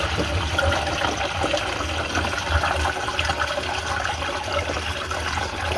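Water from a garden hose running steadily into the plastic tank of a Firman FKS16 battery knapsack sprayer through its mesh strainer basket: a continuous splashing fill.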